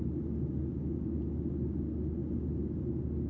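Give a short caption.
Steady, deep engine and airflow noise inside the cabin of a Boeing 737-800 climbing after takeoff, its CFM56-7B turbofans at climb power.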